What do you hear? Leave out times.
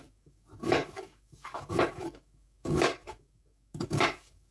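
Chef's knife slicing through a halved zucchini on a plastic cutting board, each cut a short crunch ending in a knock on the board.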